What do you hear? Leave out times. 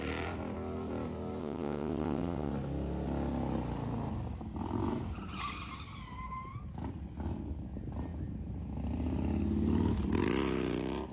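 Harley-Davidson V-twin motorcycle engine revving hard during stunt riding.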